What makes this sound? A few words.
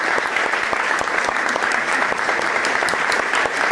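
applause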